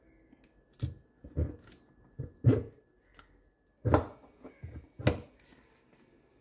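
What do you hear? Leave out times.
Irregular knocks and clunks of a washing machine's clutch/gearbox assembly, with its motor and steel mounting plate, being handled and seated against the plastic tub base, in short clusters with quiet gaps between.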